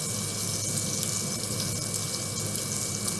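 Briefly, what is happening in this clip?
Bacon sizzling in a nonstick frying pan, with small clicks and scrapes as a fork turns the strips.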